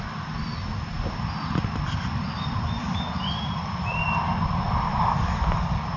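Forest ambience: a few short, high chirping bird notes over a steady low rumble.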